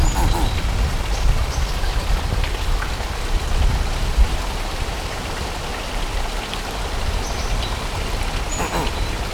Sintra, gardens around Palácio da Pena - white swans
two white swans snorting and grunting. each making a different sound. splashing about a bit. they were rather perplexed by the presence of the recorder.